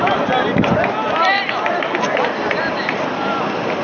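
Several voices shouting and calling out across an open soccer field, not close enough to make out words, with one dull thud about a second in.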